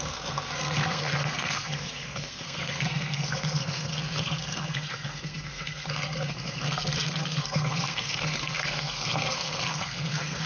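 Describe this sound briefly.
Water from a garden hose pouring into a plastic drum of chicken manure, splashing and churning as the drum fills.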